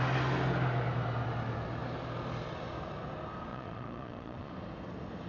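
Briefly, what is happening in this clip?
Distant jet airliner engine noise, a steady rumble.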